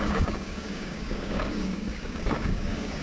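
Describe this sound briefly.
Mountain bike riding down a trail: wind buffeting the microphone and tyres running over dirt, with frequent sharp knocks and rattles from the bike over bumps.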